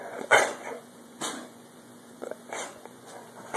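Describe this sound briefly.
A dog giving short, sharp barks, about five in all.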